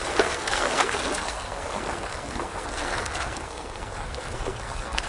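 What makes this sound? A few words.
water lapping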